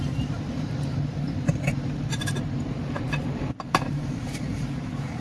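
Wire whisk stirring flour with melted butter and oil in a glass bowl: scattered light clicks and scrapes of the whisk against the glass, over a steady low hum.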